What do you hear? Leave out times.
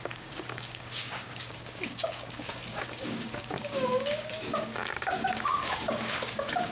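Several puppies lapping and smacking at soft food on a plate, a steady patter of wet clicks: weaning pups on their first solid food.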